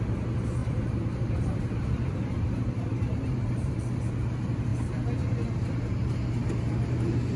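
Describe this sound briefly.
A steady low engine hum with a constant drone throughout, over a low background rumble.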